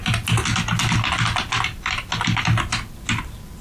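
Computer keyboard being typed on: two quick runs of keystrokes, the second shorter, then a last stray key about three seconds in.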